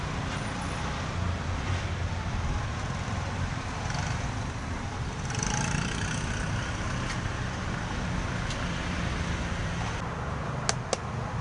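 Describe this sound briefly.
Steady low rumble of street traffic.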